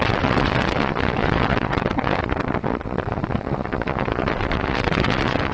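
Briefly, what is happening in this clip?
Honda NC700 motorcycle on the move, mostly heard as heavy wind rushing over the helmet-mounted microphone, with the bike's running underneath.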